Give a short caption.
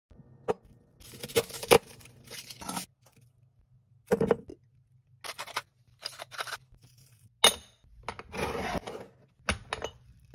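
A string of short kitchen handling sounds.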